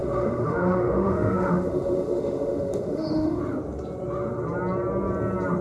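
A diorama's recorded soundscape: a drawn-out animal call that rises then falls in pitch sounds twice, about four seconds apart. Each call follows a short, high, falling chirp, over a steady low drone.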